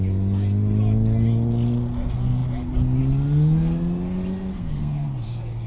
Soundscapes > Urban
Car passing street preacher, reving. Recorded on portable audio recorder (raw audio)